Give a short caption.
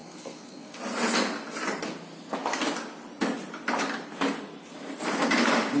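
Hard plastic wheels of a child's ride-on toy train rolling and clattering over floor tiles, with scattered clicks.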